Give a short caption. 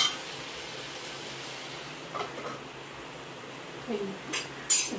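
Sliced ivy gourd (kovakka) frying in an aluminium kadai: a steady sizzle with a metal spoon stirring and scraping against the pan in quick clinks.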